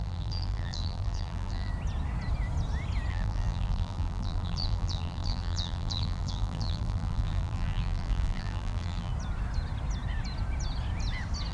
Soundscapes > Nature
An ambience recording at Middleton Lakes, Staffordshire. Day time. Recorded with a Zoom F3 and 2 Em272Z1 Omni directional mics.
recording, nature, birds, ambience, field